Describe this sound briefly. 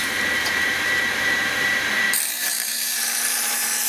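Barshop bench bar grinder's abrasive wheel grinding the steel rails of a Stihl chainsaw bar, a steady grind with a thin high whine. It shifts abruptly a few times between a fuller, lower sound and a thinner, higher one. The rails are being ground flat to remove rolled-over edges.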